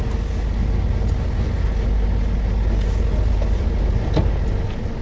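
Car engine running at low speed as the car creeps forward, a steady low rumble heard from inside the cabin.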